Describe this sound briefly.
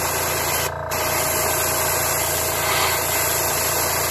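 Airbrush hissing steadily as it sprays opaque black paint through a stencil onto a crankbait, over a steady low hum.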